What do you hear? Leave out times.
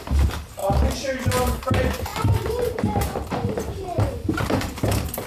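Footsteps going down wooden stairs.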